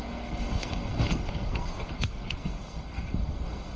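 Outdoor walking ambience: a low, uneven rumble of wind on the microphone, with a single sharp click a little over two seconds in.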